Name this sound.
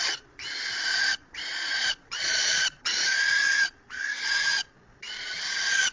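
peregrine falcon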